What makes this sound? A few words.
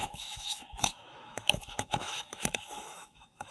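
camera scraping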